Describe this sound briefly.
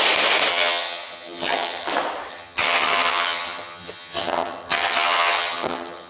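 Claw hammer striking a plastic tapping block against the edge of laminate planks to knock them down flush: sharp taps in quick runs, each run with a noisy hiss that starts suddenly and fades. The flooring has to be tapped hard before it locks all the way down.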